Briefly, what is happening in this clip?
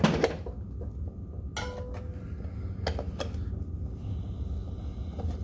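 Scattered knocks, clicks and rubbing as a scooter tire and its aluminium rim ring are handled and worked onto a hub motor.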